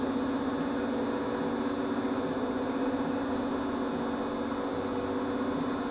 Gießen, Deutschland - Suberran Landesgartenschau
A little terrace at the lake side, people sitting there under the trees and a penetrating subterran buzz filled the air. Two of them sat in wheelchairs and I wondered whether is is a good place at the moment to "park". The sound came from under a metal plate (?) in the ground and I thought it might have something to do with canalisation/water filters/pumps connected to the lake. Recorded with a ZoomH4n.